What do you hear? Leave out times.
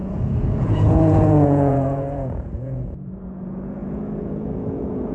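Rally cars at full throttle on a gravel stage.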